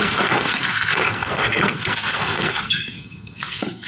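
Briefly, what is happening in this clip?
Hands and a stick rustling and scraping through dry leaf litter, grass and soil: scattered short scuffs and crackles.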